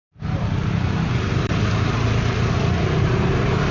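A motorcycle engine running steadily, cutting in suddenly about a third of a second in.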